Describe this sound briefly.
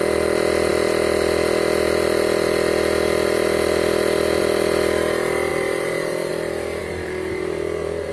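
Tire air compressor running steadily with a rhythmic pulsing.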